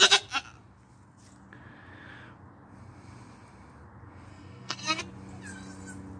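Nanny goat in labor bleating: one loud bleat right at the start, then a shorter, quieter bleat about four and a half seconds in.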